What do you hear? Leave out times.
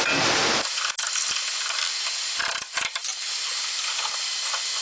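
Hand tools on a wheel hub's axle nut: a socket ratchet clicking, with scattered sharp metal clicks and knocks.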